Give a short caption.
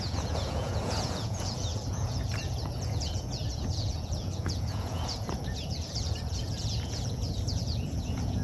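Outdoor field ambience: a steady low rumble with many faint, short high ticks and chirps.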